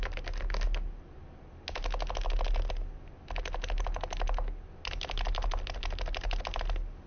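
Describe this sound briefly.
Fast typing on a Norbatouch keyboard's lubed Topre electrocapacitive switches, fitted with Deskeys silencing rings and MT3 keycaps: seven quick bursts of rapid keystrokes with short pauses between them. The builder still hears a high-pitched noise on the upstroke and puts it down to either overlube or the 45 g domes.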